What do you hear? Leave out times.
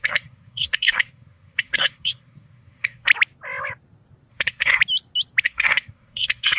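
Common quail calling.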